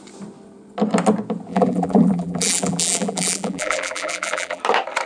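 Ratchet handle with a Phillips bit loosening a panel screw. From about a second in there is a rapid run of pawl clicks, and a sharper click comes near the end.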